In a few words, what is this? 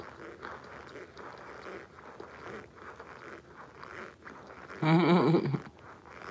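chewing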